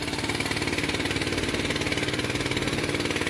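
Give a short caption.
Small engine of a motorized getek river boat running steadily, with an even, fast pulsing beat.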